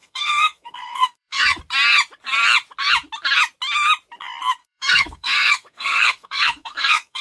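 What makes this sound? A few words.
bird, lion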